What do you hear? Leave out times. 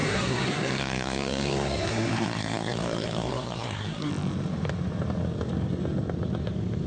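Several vintage dirt-track racing motorcycles running flat out around an oval, engines rising and falling in pitch as they accelerate out of the turns and back off into them.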